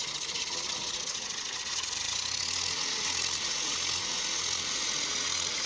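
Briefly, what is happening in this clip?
Tractor's diesel engine running, its speed rising and falling, as it pulls a tipping trailer with the bed raised.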